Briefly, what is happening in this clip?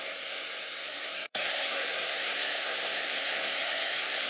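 Steady, loud rush of a waterfall and river rapids.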